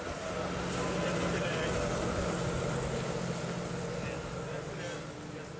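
City street traffic ambience: a steady hum of vehicles with an engine idling, and faint, indistinct voices of passersby. It swells over the first second or two, then eases slightly.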